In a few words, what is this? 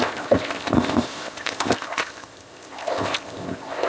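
paddle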